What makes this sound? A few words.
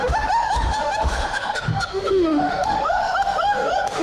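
laughter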